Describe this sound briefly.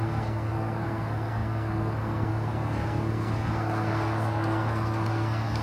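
A steady low machine hum, one even tone with a fainter higher one over a soft hiss.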